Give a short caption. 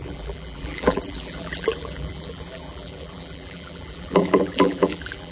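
Water pouring, trickling and dripping while sprouting alfalfa seeds are rinsed, with small clicks and knocks of handling.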